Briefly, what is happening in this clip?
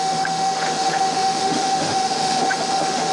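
Ffestiniog Railway double Fairlie steam locomotive 'Earl of Merioneth' and its coaches passing, with a steady high-pitched tone and steam hiss over the rolling train.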